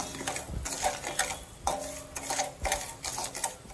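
A flat stainless steel spatula stirs sugar dissolving in a little water in a steel pan. It scrapes and clinks against the metal in short, irregular strokes.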